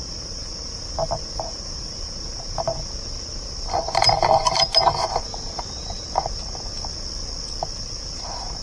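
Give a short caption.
A steady, high-pitched chorus of insects drones on unbroken in the woods.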